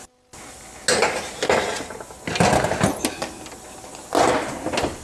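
Metal muffin tin clanking against the oven's wire rack as it is slid back into the oven: a series of sharp metallic clanks and knocks, the loudest about three and a half seconds in.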